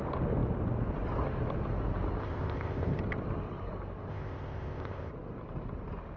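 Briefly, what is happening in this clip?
Motorcycle engines running and revving.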